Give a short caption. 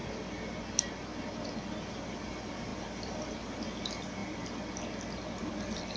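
Beer poured from a glass bottle into an empty ceramic slow-cooker crock, splashing and dripping.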